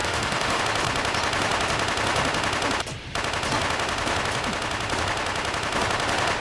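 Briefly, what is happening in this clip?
Sustained automatic fire from MAC-10 submachine guns in a film gunfight's sound mix.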